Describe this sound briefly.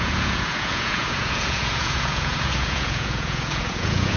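Road traffic on a wet road in the rain.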